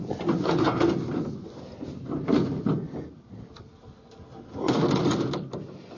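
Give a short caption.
Rustling and scraping handling noises as the hood of a Wade Rain wheel-line irrigation mover is lifted, in several irregular bursts.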